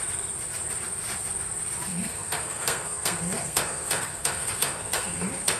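Steady high-pitched insect drone of crickets or cicadas. From about halfway through, a run of crisp ticks comes about twice a second.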